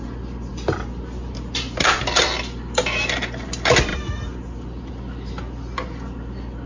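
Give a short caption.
Kitchen utensils clinking and knocking against a mixing bowl as flour is added to cake batter.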